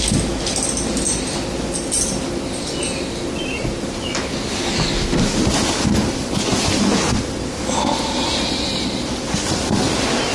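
A large dog shifting about on a padded mat, with snuffling nasal breaths and scattered soft knocks; the loudest knock comes about six seconds in.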